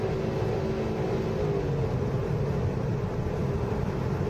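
2010 Subaru WRX's turbocharged flat-four engine heard from inside the cabin on track, its note easing down slightly as the car slows into a corner, over a steady rush of road and wind noise.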